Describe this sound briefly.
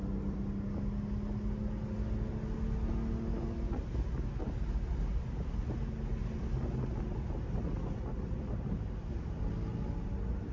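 Car engine droning while cruising, over heavy road and wind rumble.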